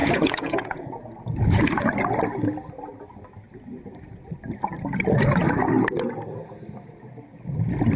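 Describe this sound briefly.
Scuba diver's regulator breathing heard underwater.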